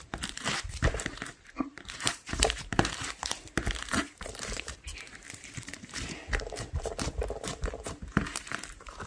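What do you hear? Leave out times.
Slime packed with foam beads being pressed and stretched by hand: a dense run of small sticky crackles and pops.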